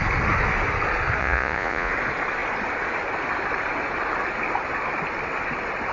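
Shallow river running over rocks in a riffle: a steady rush of flowing water. A low rumble underneath fades out about a second in.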